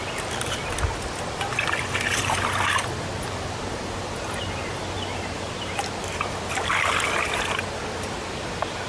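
Water sloshing and trickling in two short spells as a soft water bag is dipped into a small dug hole of muddy water, with a soft thump about half a second in.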